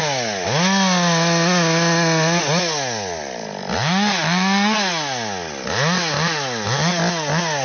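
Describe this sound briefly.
Small two-stroke top-handle chainsaw revving up and dropping back again and again as it cuts into the wood.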